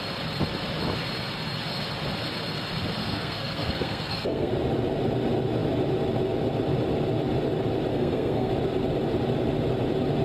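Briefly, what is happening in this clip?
Jet engine noise on an aircraft carrier flight deck: a steady engine hum and whine with held tones, changing abruptly between shots.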